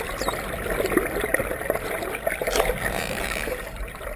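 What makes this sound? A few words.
underwater water noise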